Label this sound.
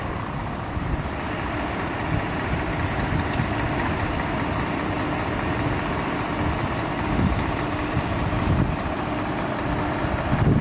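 vehicle engine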